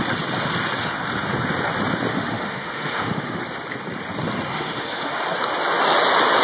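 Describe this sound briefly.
Sea water rushing and splashing along the hull of a sailing yacht under way, with wind buffeting the microphone.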